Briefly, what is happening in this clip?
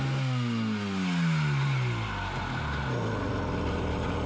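Kawasaki Twin Carb 750 two-stroke jet ski engine running out of the water on a garden hose.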